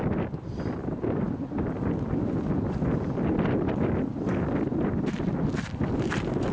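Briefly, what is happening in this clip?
Wind buffeting the microphone: a steady low rumble.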